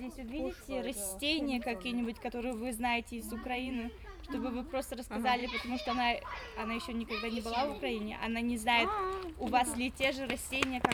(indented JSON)
{
  "title": "Heessener Wald, Hamm, Germany - forest inter cultural",
  "date": "2022-07-19 15:35:00",
  "description": "Audio documentation of an excursion to the forest with Ukrainian women and children",
  "latitude": "51.71",
  "longitude": "7.84",
  "altitude": "82",
  "timezone": "Europe/Berlin"
}